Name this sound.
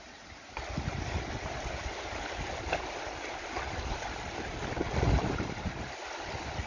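river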